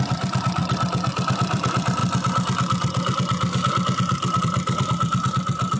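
Hero Splendor Plus single-cylinder four-stroke motorcycle engine idling, an even, quick putter of about eight beats a second with a steady high tone above it.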